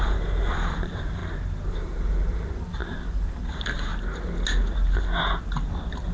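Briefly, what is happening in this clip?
A dog sniffing and mouthing close to the microphone.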